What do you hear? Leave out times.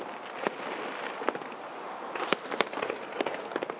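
Fireworks display.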